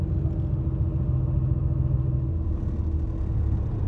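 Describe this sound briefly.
Engine hum and road rumble of a moving road vehicle, heard from inside the cabin.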